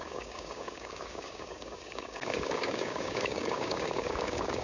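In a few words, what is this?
boiling water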